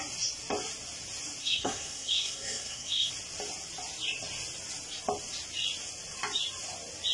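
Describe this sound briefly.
Diced chicken, green capsicum and onion sizzling in a non-stick frying pan while a wooden spatula stirs and scrapes through them, knocking against the pan now and then.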